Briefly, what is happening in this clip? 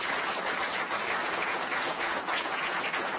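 Small crowd of people clapping loudly, a dense run of sharp hand claps close to the microphone.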